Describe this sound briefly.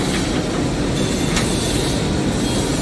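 Steady low rumble of running factory machinery, with a few short sharp clicks and knocks scattered through, from hands and tools working on the opened diffusion pump.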